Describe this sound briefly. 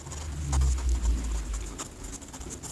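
Pen scratching across a lined legal pad as equations are written out by hand, with many small ticks from the pen strokes.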